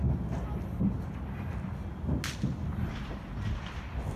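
Consumer fireworks going off: a sharp crack about two and a half seconds in and another near the end, with a few low thuds in the first second.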